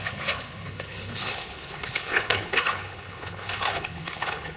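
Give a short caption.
Room tone with scattered faint clicks and rustles, and no voice.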